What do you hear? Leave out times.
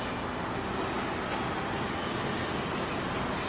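Wheel loader's diesel engine running steadily while it works its log grapple.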